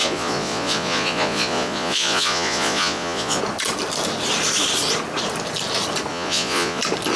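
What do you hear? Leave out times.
Close-up mouth sounds of people eating crispy garlic fried chicken drumsticks: irregular crunching bites and wet chewing.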